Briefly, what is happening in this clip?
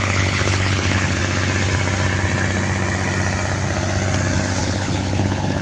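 A wooden purse-seine fishing boat's inboard engine running steadily at cruising speed, with wind and water rushing past the hull.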